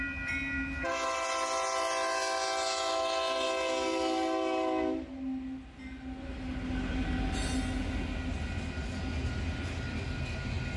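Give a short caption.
Union Pacific freight locomotive horn.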